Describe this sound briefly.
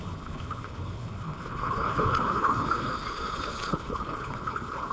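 Scuba diver's breathing heard underwater.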